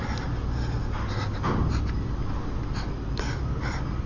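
Pen stylus scratching across a drawing tablet in short, faint strokes as star shapes are drawn, over a low steady hum.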